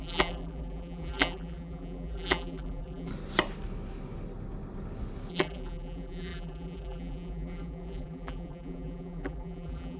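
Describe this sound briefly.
Chef's knife cutting small potatoes on a wooden cutting board.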